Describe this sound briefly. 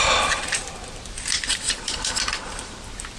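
Light clicks and taps of a vintage Popy metal-and-plastic toy spaceship piece being handled and turned over in the hands.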